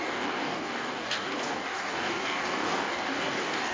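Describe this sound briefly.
Steady rain falling.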